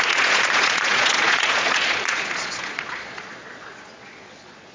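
Audience applauding, the clapping dying away about three seconds in.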